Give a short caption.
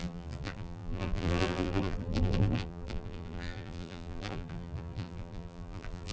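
Car engine running steadily at low speed, heard from inside the cabin.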